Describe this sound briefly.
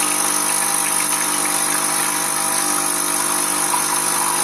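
Saeco Royal Cappuccino bean-to-cup coffee machine brewing a coffee.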